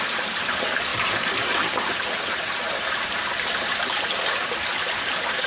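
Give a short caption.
Small mountain stream trickling and splashing steadily over rocks, with a few faint light clicks.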